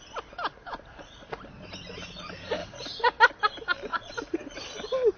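A flock of aviary birds calling, many short chirps and squeaks overlapping at random.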